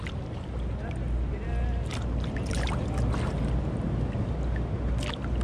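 Shallow seawater splashing as a toddler slaps and flicks it with her hands and a plastic toy rake, several short splashes over a steady low rumble.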